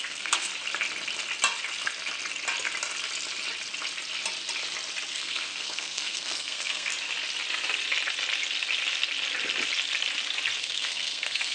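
Frikadellen (meat patties) frying in oil in a pan: a steady sizzle with scattered crackles.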